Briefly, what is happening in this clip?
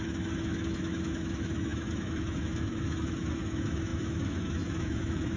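Massey Ferguson 9695 combine harvester running as it cuts wheat, growing steadily louder as it approaches.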